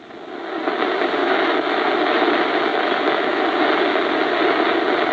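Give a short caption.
Hot oil sizzling steadily as jangiri rings deep-fry in a large kadai.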